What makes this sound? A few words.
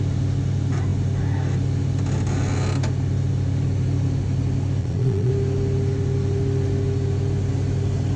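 combine harvester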